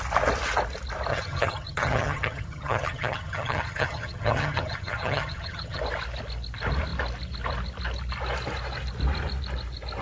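Pond water sloshing and splashing in irregular bursts as a person wades through it, over a steady low rumble of wind on the microphone.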